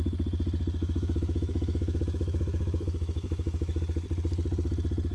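Motorcycle engine running steadily with an even, rapid pulsing beat and no revving.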